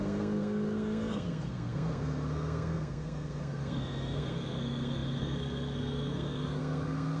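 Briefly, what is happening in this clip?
BMW G310R's single-cylinder engine under way.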